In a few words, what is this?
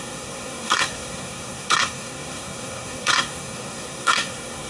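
click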